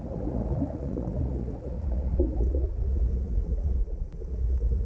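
Low, muffled underwater rumble of water moving around a camera housing, with a couple of faint sharp clicks about four seconds in.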